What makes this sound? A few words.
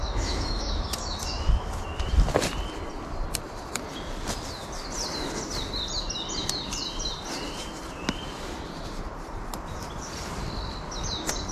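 bird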